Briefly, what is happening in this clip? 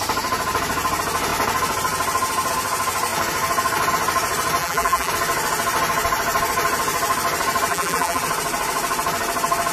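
Pneumatic brake drum puller hammering rapidly and steadily on a rusted truck brake drum, driving the drum off its hub.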